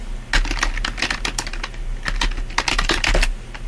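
Computer keyboard typing: a quiet run of quick, irregular key clicks lasting about three seconds, a web address being typed into the browser's address bar.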